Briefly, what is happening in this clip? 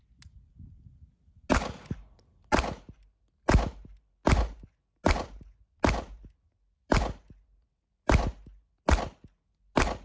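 Handgun shots.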